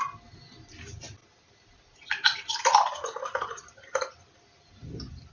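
Thick milky custard almond sharbat being ladled and then poured from a jug into glass tumblers: liquid splashing and gurgling in two short spells, with a sharp tap about three and a half seconds in and a soft thump a second later.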